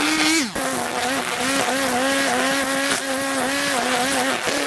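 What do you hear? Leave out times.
Grass trimmer running at full speed and cutting grass and weeds, a steady high buzzing whine.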